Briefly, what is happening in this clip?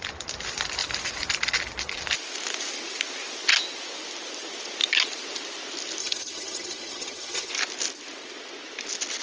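Paper and plastic spice bags rustling and crinkling as they are squeezed and emptied into a glass bowl, with a few sharp clicks of things being handled or set down, two close together early on and two more later.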